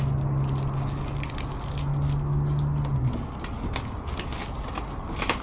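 Plastic wrapping film crinkling and crackling as it is pulled off a machine, many small irregular crackles. A steady low hum underneath stops a little over halfway through.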